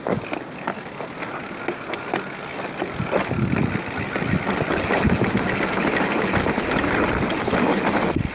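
Mountain bike rattling down a rocky dirt trail, picked up by a handlebar-mounted camera: sharp irregular knocks as the wheels strike rocks over a rushing noise that builds through the second half as the bike gathers speed.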